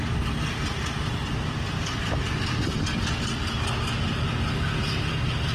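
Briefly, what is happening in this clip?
Diesel locomotive hauling a freight train of covered wagons past, its engine running and the wheels clattering on the rails.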